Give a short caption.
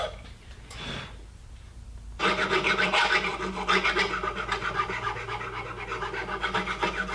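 Flat hand file rasping back and forth over the wooden rifle stock, taking the wood down flush with the brass trigger guard.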